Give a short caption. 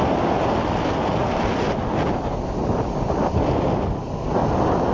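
Motorcycle riding along a road: the engine running under steady wind noise on the camera microphone.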